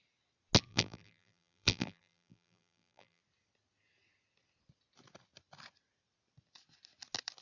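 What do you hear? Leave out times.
A few sharp knocks close to the microphone.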